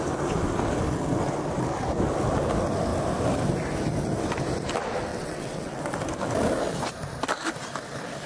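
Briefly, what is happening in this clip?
Skateboard on concrete and pavement.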